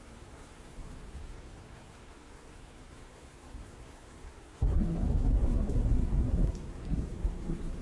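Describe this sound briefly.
Steady rainfall with thunder.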